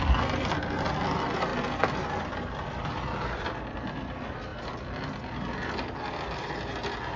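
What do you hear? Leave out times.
Motorized snowman handcar running on three-rail model railway track: a steady whirring rattle of the small motor and wheels, with many small clicks.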